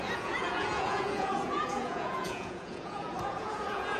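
Crowd of spectators and coaches chattering and calling out at once, echoing in a large gymnasium, with a couple of faint knocks in the second half.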